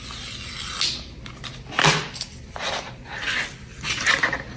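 Paperboard Apple Watch band box being opened by hand: a sharp click about a second in, a louder snap about a second later, then card and paper sliding and rustling as the box comes open.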